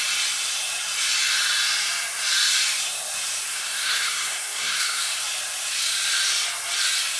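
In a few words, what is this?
airbrush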